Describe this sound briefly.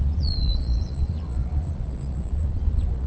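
Open-field ambience.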